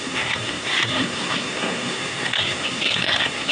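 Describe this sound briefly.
Carving knife slicing and scraping green sycamore wood in short, irregular strokes with a few sharp clicks.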